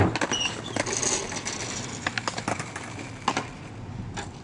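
Skateboard hitting a wooden kicker ramp with a loud thud at the very start, followed by scattered short clicks and knocks.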